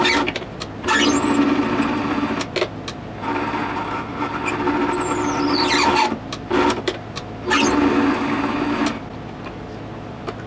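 Mini metal lathe running and cutting a brass rod: a steady motor whine in several spells with short pauses, with high squeals that glide down and up as the tool cuts. The lathe stops about eight and a half seconds in.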